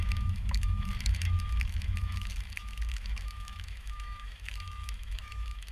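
A vehicle's reversing alarm beeping steadily, a single tone about three times every two seconds, over heavy wind rumble on the microphone in rain.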